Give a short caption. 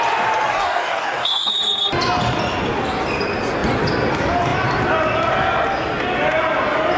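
Basketball being dribbled on a hardwood gym floor over the steady chatter of many voices in a large, echoing gym.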